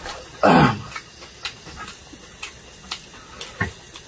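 A person clearing their throat once, a short burst falling in pitch about two-thirds of a second in, then faint scattered clicks and rustles of paper egg-roll wrappers being handled.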